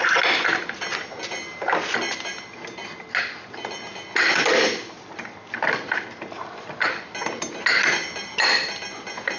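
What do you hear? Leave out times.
Metal parts and hand tools clinking and clanking irregularly as a motorcycle front wheel hub, floating brake rotor and four-piston caliper are fitted to the forks, each knock ringing briefly.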